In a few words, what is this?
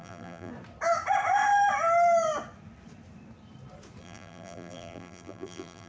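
chicken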